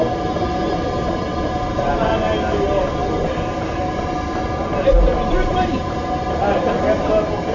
Windmill, Steenderen, Netherlands - Singing Millstone
microphone under millstone in windmill milling wheat and rye flour.
Recording made for the project "Over de grens - de overkant" by BMB con. featuring Wineke van Muiswinkel.
7 July 2018